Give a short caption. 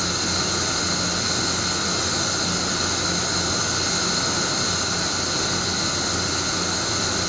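Electric locomotive standing at the platform with its cooling blowers and equipment running.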